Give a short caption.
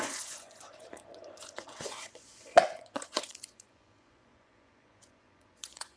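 Panini Impeccable Soccer box being unwrapped and opened.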